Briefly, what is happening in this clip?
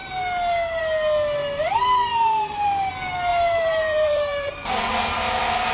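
Several emergency-vehicle sirens wailing at once as parade vehicles pass.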